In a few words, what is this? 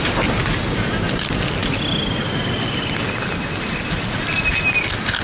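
outdoor ambience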